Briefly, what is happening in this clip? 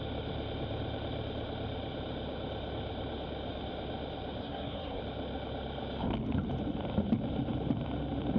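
Piper PA-28 Warrior's four-cylinder Lycoming engine heard from inside the cockpit, a steady drone at low landing power through the flare, touchdown and landing rollout.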